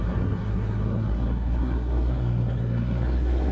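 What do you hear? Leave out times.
Small Tohatsu 9.9 outboard motor running steadily at speed, pushing a light plastic boat through choppy sea, with wind and water noise; its pitch shifts a couple of times.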